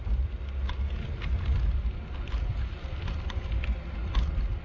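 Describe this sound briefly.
Wind rumbling on a GoPro microphone during an e-bike ride on a paved path, with a faint steady hum underneath and occasional sharp clicks and rattles from the bike.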